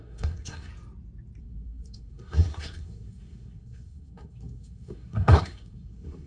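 A few scattered water splashes and drips at a sink, short and separate, the loudest about two-thirds of the way through.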